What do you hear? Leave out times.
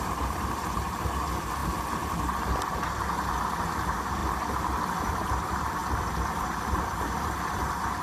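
Hoover WDYN 11746 PG8 washer-dryer's drum turning in the first rinse: sudsy water and a load of rugs and shoes sloshing and tumbling over a steady hum.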